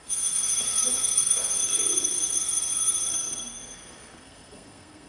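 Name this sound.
bell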